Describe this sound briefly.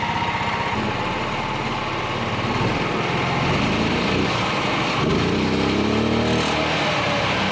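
Harbor Freight Predator 420 single-cylinder engine in a golf cart, exhausting through a small car muffler, running steadily under load as the cart drives.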